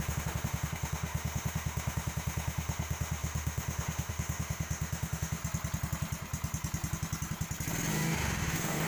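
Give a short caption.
Yamaha Mio scooter's single-cylinder four-stroke engine, freshly bored up to 130cc, idling with an even putter.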